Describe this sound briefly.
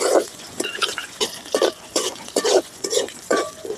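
Steel ladle scraping and clinking against a steel pan as a tempering of mustard seeds, dals, shallots, curry leaves and chillies is stirred while it fries in oil.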